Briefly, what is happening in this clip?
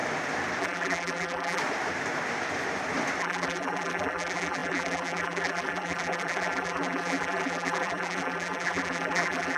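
Heavy rain falling steadily, a dense, even hiss of downpour with no let-up.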